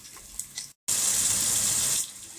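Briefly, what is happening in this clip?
Chopped onions sizzling in oil in a nonstick pot, with light clicks and scrapes of a wooden spatula stirring them.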